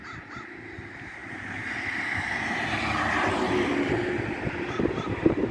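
A car passing on a road bridge, its tyre noise swelling over the first few seconds and staying up. Two short crow caws sound near the start.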